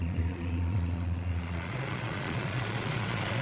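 A car engine running steadily, its low note stepping up in pitch about halfway through.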